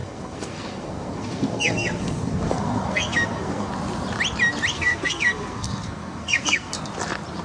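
A sheepdog handler's whistled commands to a working border collie: short, sharp whistle notes, most falling in pitch, given in pairs and in a quick run of three, repeated several times.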